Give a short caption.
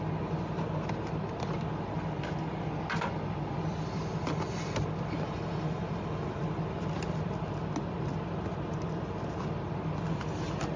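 Sealed trading-card hobby boxes handled and shifted on a desk mat, giving scattered light taps and knocks over a steady low hum.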